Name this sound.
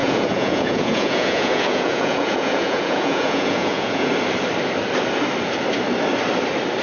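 freight train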